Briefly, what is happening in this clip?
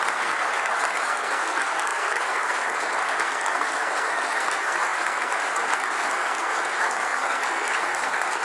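A roomful of people applauding steadily and loudly: a minute of applause held in place of a minute of silence, in memory of someone who has died.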